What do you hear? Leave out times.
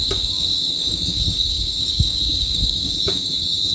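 Insects trilling in a steady, high-pitched chorus.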